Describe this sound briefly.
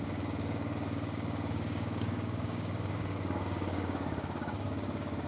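Motorcycle engine running steadily while the bike rides along, heard from on the bike.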